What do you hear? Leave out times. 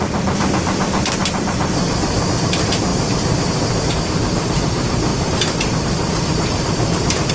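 Water-driven mill machinery running: a steady rumble and hum from the belt drives and millstone gearing.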